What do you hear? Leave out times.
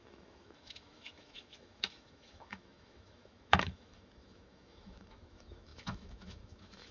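Kitchen handling noises during food preparation: irregular sharp clicks and knocks of utensils and dishes, a few much louder than the rest, with faint rustling between.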